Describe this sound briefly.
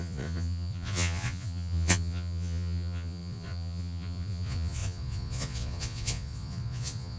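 Metal spoon scraping and clinking against a steel cooking pot while rice and curry are layered in, as a dozen or so short, sharp clicks over a steady low hum.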